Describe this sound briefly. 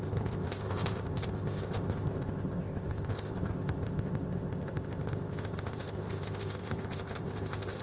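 Steady drone of a lorry's engine and road noise heard inside the cab while driving along at a constant pace.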